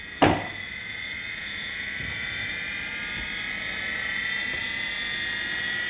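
A Seagate 10 GB 5.25-inch full-height SCSI hard disk spinning up. A single sharp click comes about half a second in, then a high motor whine that slowly rises in pitch and grows louder as the spindle accelerates. The disk now spins up with a replacement controller board fitted, where before it would not spin at all.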